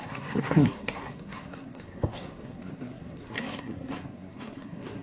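Potato chips being bitten and chewed, with short crisp crunches scattered through; a throat is cleared about half a second in.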